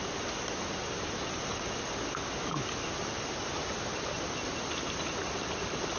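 Insects chirping outdoors: a steady, high, evenly pulsing buzz, with a few faint clicks.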